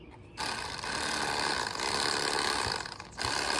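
Electric fillet knife running as it cuts a bluegill fillet: the motor starts about half a second in with a steady buzz, stops briefly near the middle, then runs again. The blade is due for replacement, in the user's view.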